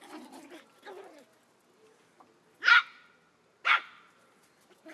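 Small puppy barking: two sharp, high yaps about a second apart, after a few softer, lower sounds in the first second or so.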